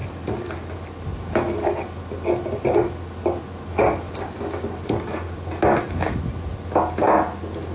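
A thin blade prying the handle scale off a rusty knife tang: irregular clicks, scrapes and small creaks of steel working against the handle and metal, with a louder burst of handling noise near the end as the scale comes free.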